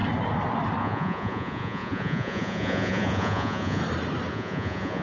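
Steady road traffic noise with a low engine hum, swelling as a vehicle goes by about two and a half seconds in.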